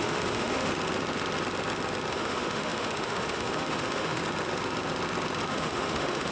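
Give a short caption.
Petrol-engined ATCO Balmoral cylinder mower running steadily while mowing, its reel freshly sharpened by backlapping.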